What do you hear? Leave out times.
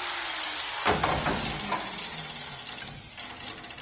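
Angle grinder with an abrasive disc grinding the rusty steel flange left over from an old quarter panel off a car body.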